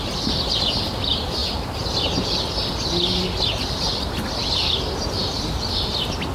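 Birds chirping and singing steadily in a high, busy chorus, with one sharp click near the end.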